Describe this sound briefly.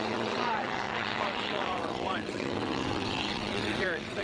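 Unlimited hydroplane's Rolls-Royce aircraft engine running at speed, a steady drone.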